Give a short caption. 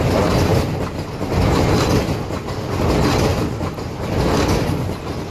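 Automatic flat mask making machine running.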